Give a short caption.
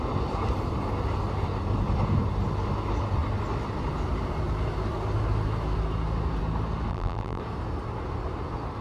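Passenger train coaches passing close at speed, the wheels clattering over the rails.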